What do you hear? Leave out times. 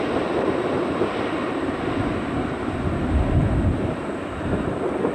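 Airliner's jet engines, a broad rushing roar slowly fading as the plane moves away.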